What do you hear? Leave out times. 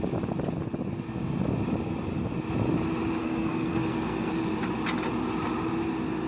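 JCB 3DX backhoe loader's diesel engine running under working load as the backhoe arm digs and swings.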